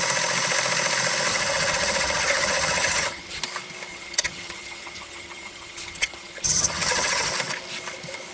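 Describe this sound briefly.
Electric domestic sewing machine stitching a strip of hook-and-loop tape onto fabric.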